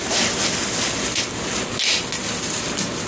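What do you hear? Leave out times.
Clear plastic packaging bag crinkling and rustling as it is pulled open by hand.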